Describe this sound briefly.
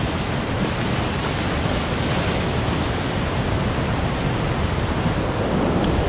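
Ocean surf breaking and washing in over rocks and sand, a loud steady wash that swells and eases, with wind rumbling on the microphone.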